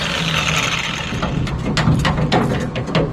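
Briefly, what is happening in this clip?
Angle grinder with a cut-off wheel cutting through the steel tailgate hinge of a truck service bed. Its whine dips in pitch as the wheel bites and recovers between cuts.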